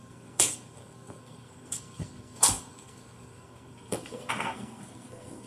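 A few sharp, short clicks and knocks over faint room tone. The two loudest come about half a second in and about two seconds later, with softer ones after.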